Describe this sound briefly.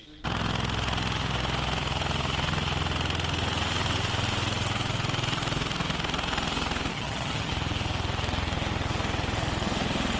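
MV-22 Osprey tiltrotor hovering low, its two rotors and turboshaft engines running with a loud, steady, deep drone.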